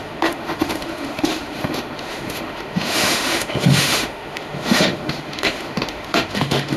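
A ballpoint pen tip jabbing and scraping at the packing tape on a cardboard box, making sharp clicks and taps every second or so. Around three seconds in there is a longer rasping rustle as the tape is torn and the box is turned over.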